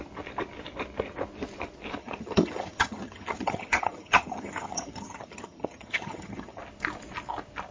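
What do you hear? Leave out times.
Close-miked chewing and mouth sounds of someone eating bibimbap and Korean pancakes (jeon): a steady run of wet smacks and small clicks, with a few louder bites and spoon sounds spread through.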